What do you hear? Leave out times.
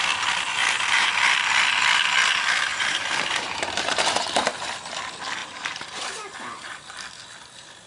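Battery-powered TrackMaster toy train engine running on plastic track, its motor and gears whirring with a fast clicking rattle.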